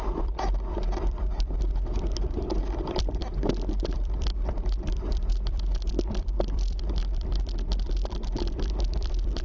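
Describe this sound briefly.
Mountain bike descending a rocky singletrack, heard from a body-mounted action camera: a constant loud rumble of wind and tyre noise on the mic, with continual rattling and clicking as the bike runs over stones and gravel.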